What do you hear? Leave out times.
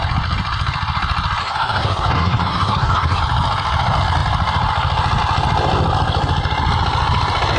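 Single-cylinder diesel engine of a two-wheel power tiller chugging steadily under load as it works the soil.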